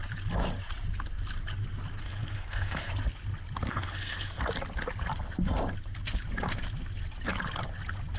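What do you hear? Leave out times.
Water sloshing and gurgling around the camera, with many irregular small clicks and pops.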